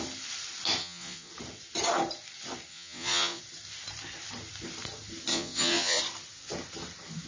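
Spatula stirring and pressing mashed potato masala in a kadai: irregular scrapes and soft knocks against the pan.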